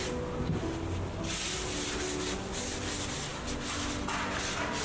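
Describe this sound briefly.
Paper towel rubbing along the bumpy skin of a cucumber, a run of irregular brushing strokes as the cucumber is wiped clean.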